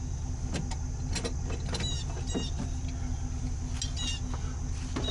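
Pickup truck's engine idling steadily, with a few short, high chirps over it.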